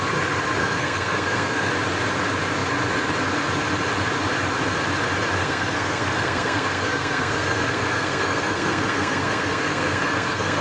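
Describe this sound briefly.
Steady machine drone: an even rushing noise with a few held tones in it, unchanging in level.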